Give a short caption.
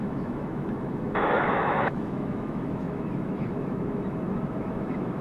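Jet airliner engines running at the airport.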